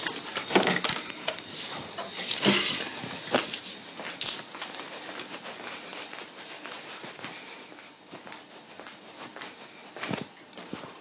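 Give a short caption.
Rustling and crinkling handling noises with scattered knocks and clatters, in a small room.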